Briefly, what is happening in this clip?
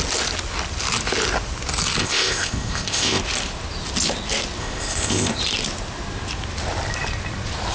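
A kitchen knife cutting through a head of cabbage on a plastic cutting board.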